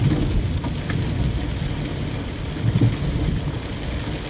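Inside a moving car in the rain: a steady low rumble of road and engine noise with a faint hiss of rain on the body, and a brief soft thump about three seconds in.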